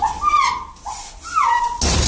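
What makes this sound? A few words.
wiping glass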